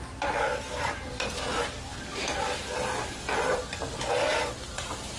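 Butter and minced garlic with herbs sizzling in a cast iron pan while a utensil stirs and scrapes the pan, knocking against it with a few sharp clicks.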